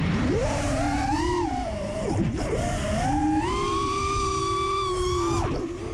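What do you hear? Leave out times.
FPV quadcopter motors whining.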